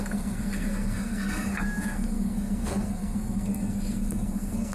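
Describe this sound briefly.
Coconut oil sizzling in a steel kadai as diamond-cut pieces of spinach dough deep-fry, with a perforated steel skimmer clinking and scraping against the pan repeatedly. A steady low hum runs underneath.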